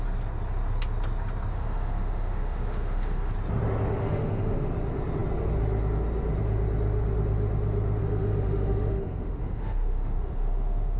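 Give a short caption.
Ex-army Mack truck's diesel engine running, heard from inside the cab while the truck is driven, its note shifting in pitch several times.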